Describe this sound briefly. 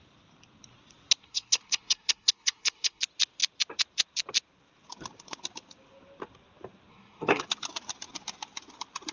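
Domestic pigeons' wings clapping and flapping in flight.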